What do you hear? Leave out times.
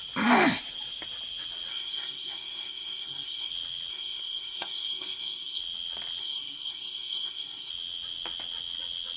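Steady night chorus of crickets and other insects.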